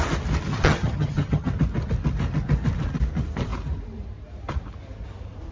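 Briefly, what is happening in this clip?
Plastic shopping cart rolling along a supermarket floor, its wheels rumbling and its frame rattling, with a few sharp knocks.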